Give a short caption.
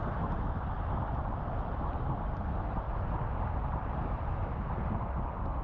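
Steady road noise of a car driving through rain on wet roads.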